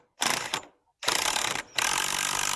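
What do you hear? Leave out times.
A cordless impact driver tightening a bolt on a steel gate hinge. It runs in several short bursts.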